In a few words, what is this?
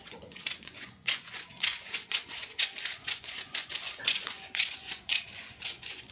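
scissors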